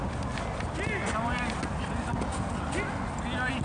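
Football players' shouts and calls across the pitch, short and unintelligible, over a steady background hiss, with a few sharp knocks about a second in, near the middle and near the end.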